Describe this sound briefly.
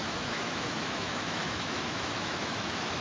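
Heavy rain falling steadily on roofs and paved ground: a dense, even hiss of a downpour that stays the same throughout.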